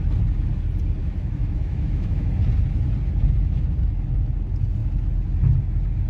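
Steady low rumble of a vehicle's engine and tyres on the road, heard from inside the cabin while driving.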